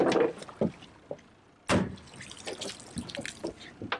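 A hooked tuna thrashing and splashing alongside the boat as it is gaffed, with one sharp, loud splash about two seconds in and smaller splashes around it.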